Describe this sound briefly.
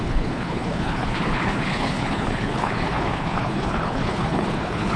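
Westland Whirlwind HAR.10 helicopter flying past, its Gnome turboshaft engine and rotor giving a steady drone that swells a little mid-way through the pass.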